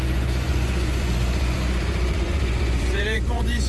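Tractor engine running steadily, heard from inside the cab as the tractor pulls a crop sprayer across the field.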